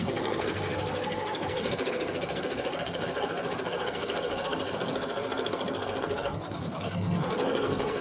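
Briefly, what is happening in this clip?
Multi-head computerised embroidery machine with sequin attachments stitching at speed.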